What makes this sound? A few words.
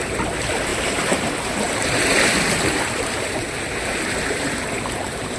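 sea waves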